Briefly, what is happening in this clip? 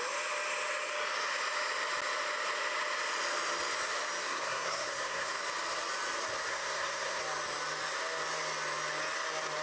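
Angle grinder with an abrasive cut-off disc cutting through a carbon steel bar about 30 mm thick, the disc moved up and down over the cut; a loud steady grinding hiss over the motor's whine.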